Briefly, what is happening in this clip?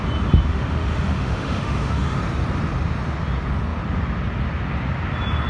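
Road traffic on a wide city road. Auto-rickshaws, cars and motorcycles drive past one after another, their engine and tyre noise swelling and fading with each pass.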